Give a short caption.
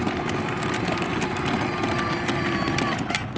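Battery-powered toddler ride-on quad (Kawasaki KFX toy) driving along concrete: a steady electric motor and gearbox whine over the rattle of hard plastic wheels.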